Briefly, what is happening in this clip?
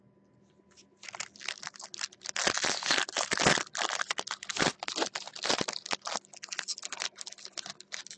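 Trading card pack wrappers and plastic packaging crinkling and tearing as packs are opened and handled.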